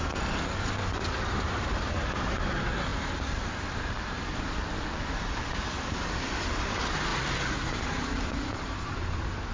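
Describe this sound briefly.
Steady rain on a wet street with light traffic going by: motorcycles and three-wheeled auto-rickshaws whose tyres hiss on the soaked road.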